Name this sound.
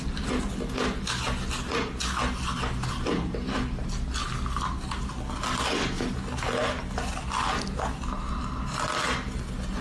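ice chewing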